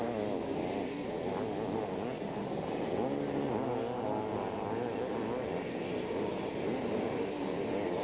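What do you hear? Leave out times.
Several 500cc two-stroke motocross bikes racing, their engines revving up and down and overlapping in a continuous wavering drone.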